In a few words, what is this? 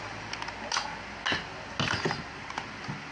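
cordless drill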